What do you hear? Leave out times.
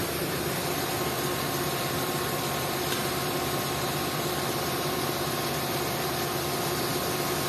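Diesel engine of an XCMG 50-ton mobile truck crane running loud and steady at an even speed.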